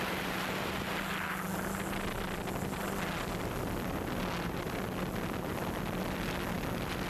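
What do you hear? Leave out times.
A small camera drone's electric motors and propellers hum steadily in flight, holding one pitch, with wind rushing over the onboard microphone.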